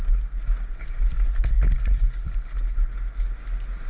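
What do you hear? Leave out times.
Mountain bike descending a rough trail, heard through an on-board action camera.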